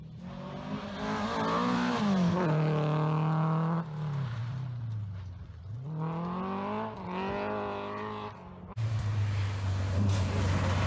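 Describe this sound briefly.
Rally cars on a gravel stage going past at speed, engines revving hard with rising and falling pitch as they change gear and lift off.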